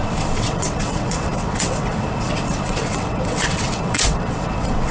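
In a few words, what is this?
trading cards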